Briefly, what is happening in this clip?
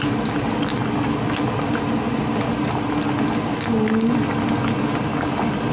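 Spicy crab and clam stew bubbling in a pan on the stove, with scattered sharp pops and clicks over a steady low hum.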